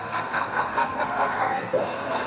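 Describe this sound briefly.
Ride noise heard from on board a spinning waltzer car at speed, with riders' voices and laughter mixed in.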